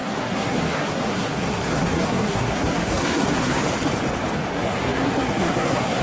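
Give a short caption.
Sea waves washing over a rocky shore, with wind buffeting the microphone.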